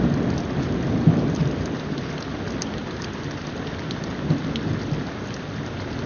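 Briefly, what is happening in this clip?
Thunder rumbling over steady rain during a thunderstorm.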